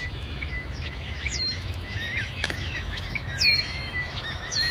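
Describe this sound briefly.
Several small songbirds chirping and calling, a quick run of high notes, many dropping sharply in pitch, over a faint low background rumble.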